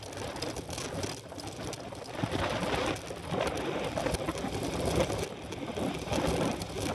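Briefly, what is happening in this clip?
A small motor running steadily.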